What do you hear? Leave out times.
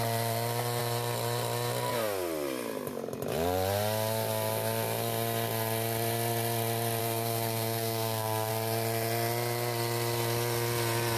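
Stihl MS 382 two-stroke chainsaw running at high revs while cutting through a log, a steady high engine note.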